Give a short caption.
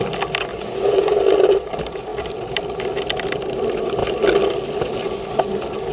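Giant Trance X0 full-suspension mountain bike riding along dirt singletrack: steady tyre and wind noise, with clicks and rattles from the bike over bumps.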